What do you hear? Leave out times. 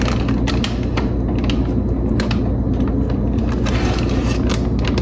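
Thin plastic snack packet crinkling and crackling in short irregular clicks as it is opened and handled, over a steady low hum.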